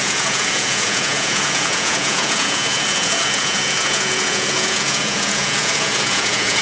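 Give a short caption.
Tractor engine and red currant harvester machinery running together: a steady engine drone under a dense mechanical rattle and hiss, with a faint high whine that comes and goes.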